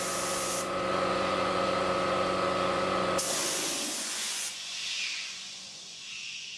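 Paint spray gun hissing as it sprays, in two bursts of about a second each: one at the start and one about three seconds in. Under it runs a steady motor hum that stops when the second burst begins. A softer hiss then fades away.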